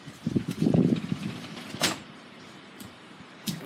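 Sliding glass door pulled shut: a short low rumble as it runs along its track, then a sharp click about two seconds in, with a fainter click near the end.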